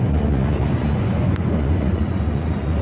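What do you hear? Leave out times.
Northern Class 331 electric multiple unit running alongside the platform: a steady low rumble throughout.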